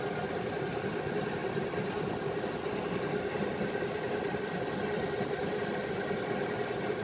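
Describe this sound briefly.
Wheel loader's diesel engine running steadily, driving the hydraulic system while its pressure is checked with a gauge.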